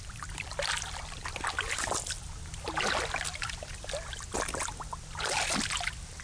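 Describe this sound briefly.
Shallow water sloshing and trickling over submerged cobbles at a lake's edge, with irregular small splashes.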